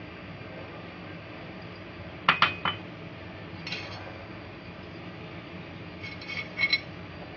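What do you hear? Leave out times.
A spoon clinking sharply against a mixing bowl as dry ingredients are tipped in.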